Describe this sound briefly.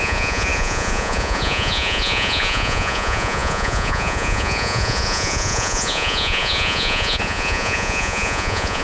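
Background nature-sound track.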